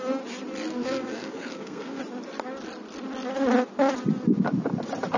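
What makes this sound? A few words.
honey bee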